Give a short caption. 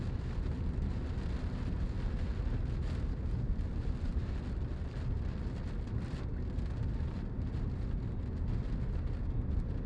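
Rain pattering on the roof and windows of a Chevrolet Spark, heard from inside the cabin as a dense, steady patter, over a steady low driving rumble.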